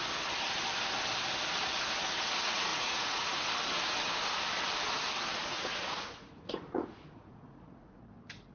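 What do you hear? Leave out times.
Hair dryer with a diffuser attachment blowing a steady loud hiss of air.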